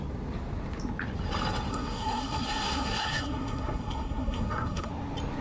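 Hands working wet clay and water at a potter's wheel: small wet squishes and drips, with a steady low hum underneath and a louder splash-like sound about three seconds in.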